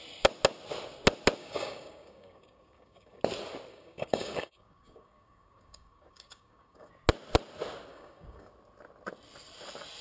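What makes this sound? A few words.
gunshot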